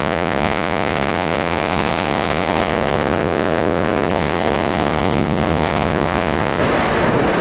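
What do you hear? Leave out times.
Steady wind noise on a camcorder's microphone outdoors, an even rushing hiss with no distinct events.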